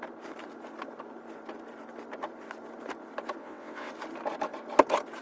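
Household items being handled and put away: soft rustling with scattered light clicks and taps. Two sharper knocks come about four and a half seconds in and again a second and a half later.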